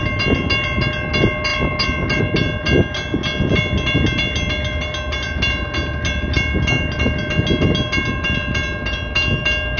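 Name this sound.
crossing bell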